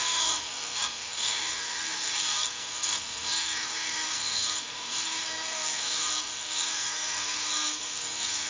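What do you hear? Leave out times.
Small motor-driven checkering cutter cutting lines into wooden 1911 pistol grip panels: a steady motor hum with a hiss of cutting.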